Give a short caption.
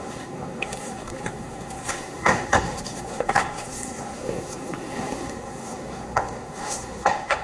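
Plastic push-pin trim retainers being pressed into a car's plastic lower splash shield: irregular sharp clicks and snaps, about a dozen, some in quick pairs, with light knocking of the plastic panel.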